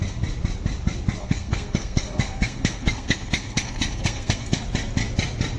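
An engine idling with a slow, even chuffing beat, about five to six beats a second. The beat grows louder toward the middle, then eases off a little.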